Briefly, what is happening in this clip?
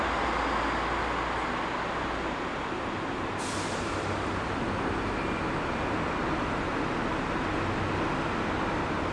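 Double-decker bus engine running as the bus drives off, heard inside an enclosed concrete bus station.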